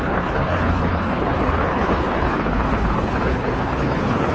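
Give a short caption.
Jet engine roar of a Boeing 777-300ER's GE90-115B engines as the airliner passes: a steady low rumble that slowly grows louder.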